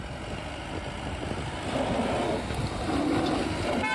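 Mahindra Bolero diesel engines running during a strap tow between two Boleros, the engine noise growing louder over the few seconds.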